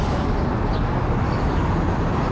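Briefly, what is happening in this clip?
City street traffic: a steady rumble of motor vehicles.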